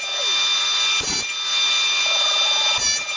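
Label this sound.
table saw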